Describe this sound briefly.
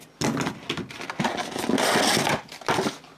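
Cardboard product box and packaging being handled: a series of rustles, scrapes and knocks.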